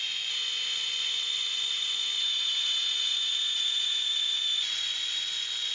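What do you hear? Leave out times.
Hand hacksaw rasping through cast aluminum in several short stretches.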